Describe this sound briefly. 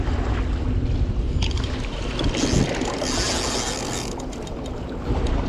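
Wind buffeting the microphone over waves washing against jetty rocks, with the whirring and clicking of a large spinning reel being cranked.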